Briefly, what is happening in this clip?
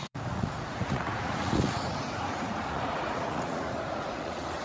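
Truck air horns sounding over passing traffic and wind noise.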